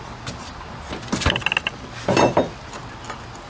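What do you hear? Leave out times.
Newly installed ReliaBilt sliding patio door being worked by hand.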